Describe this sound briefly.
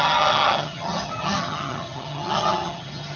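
Domestic poultry calling, several calls one after another.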